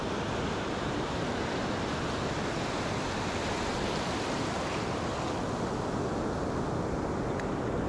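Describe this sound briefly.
Steady wash of ocean surf: waves breaking and whitewash running up a sandy beach, an even rushing noise throughout.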